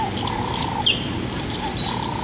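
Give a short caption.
Wild birds calling at a river's edge.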